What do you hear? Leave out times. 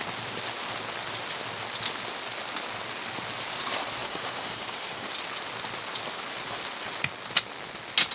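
Steady rain falling.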